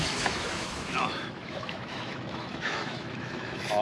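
Water sloshing and lapping around a man in the water beside a small boat's hull, with wind on the microphone and faint voices.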